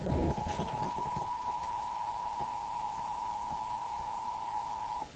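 Emergency Alert System attention signal: two steady tones sounding together, played from a Sony boombox radio and announcing a tornado watch. The tone cuts off suddenly about five seconds in, and there are a few handling bumps in the first second.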